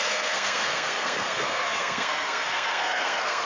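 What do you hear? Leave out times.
Wind rushing on the microphone with a car approaching along the road.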